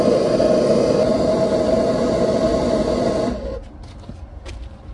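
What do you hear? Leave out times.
Steady rushing hiss of a heating tool warming the steel gear actuator shaft before it is welded.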